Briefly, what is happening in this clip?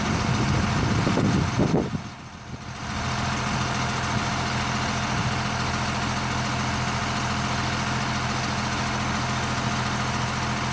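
Caterpillar 3116 inline-six turbo diesel of a 1997 GMC C7500 bucket truck running steadily with the boom raised.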